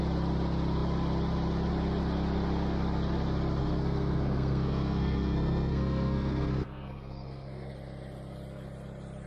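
A steady engine running close by. About six and a half seconds in, it drops abruptly to a quieter, steady engine hum.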